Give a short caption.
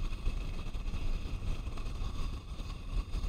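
Wind buffeting the microphone, an uneven low rumble that rises and falls, over a steady faint hiss.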